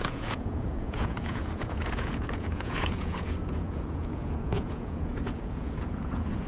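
Paper takeout bag rustling and crinkling as it is handled, in short irregular crackles, over a steady low rumble.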